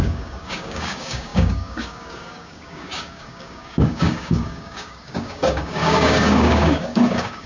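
Corrugated roofing sheet being handled and set onto a wooden roof frame: scattered knocks and bumps, a sharp knock about halfway, then a longer scraping rattle of the sheet that stops shortly before the end.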